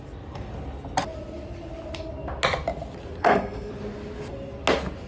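Carved wooden model parts being set down and fitted onto a wooden model truck: four light wooden knocks, the loudest about three seconds in.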